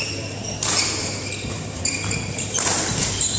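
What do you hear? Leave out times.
Badminton singles rally: shoes squeaking on the court mat, footfalls, and the sharp taps of rackets striking the shuttlecock, over a steady low hum in the hall.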